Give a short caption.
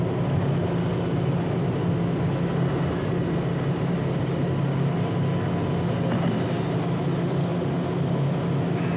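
Inside a subway car: the train's steady running hum as it comes into a station.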